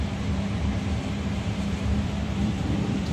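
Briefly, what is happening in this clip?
Steady drone of commercial kitchen machinery: a constant low hum over an even rushing noise, with no breaks.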